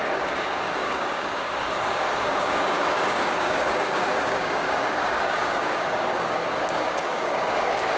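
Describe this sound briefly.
Meinl 22-inch sea drum tilted slowly, the beads inside rolling across the head in a continuous surf-like wash that swells and ebbs.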